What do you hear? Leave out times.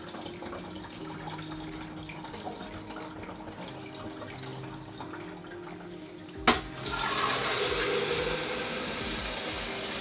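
Water running faintly down into a countertop dishwasher's water tank after being poured in from a jug.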